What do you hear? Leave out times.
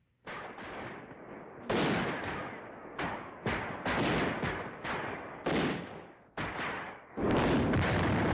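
Gunfire in a firefight. A string of loud single shots rings out, each with an echoing tail.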